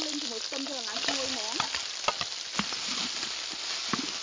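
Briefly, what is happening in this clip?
Onions and chili paste sizzling loudly in hot oil in a wok, the hiss slowly fading.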